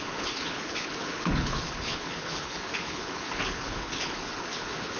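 Hand-pumped hydraulic engine hoist lifting an engine, with a small click every second or so from the pump strokes and one loud clunk about one and a half seconds in, over a steady hiss.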